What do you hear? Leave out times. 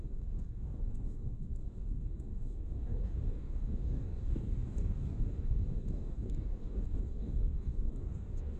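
Wind buffeting the microphone of a camera on a tandem paraglider in flight: a steady low rumble of rushing air.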